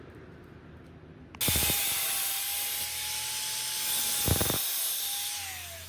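Angle grinder cutting through thin galvanized sheet steel: it starts abruptly about one and a half seconds in, a steady motor whine under a loud hiss of the disc on the metal, with a low bump about three seconds later. Near the end the whine drops in pitch.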